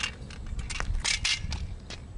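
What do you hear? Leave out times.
A kick scooter slammed down again and again on a small alkaline battery lying on asphalt: a string of about a dozen sharp, irregular clacks and knocks of metal and hard plastic on the road.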